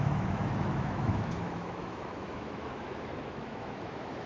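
Street traffic: a vehicle's engine hum that fades away about two seconds in, over a steady rush of road noise.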